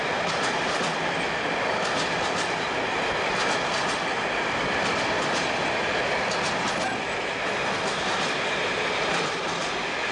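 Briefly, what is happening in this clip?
Container freight train's wagons rolling past, a steady rumble with irregular clatter from the wheels on the rails.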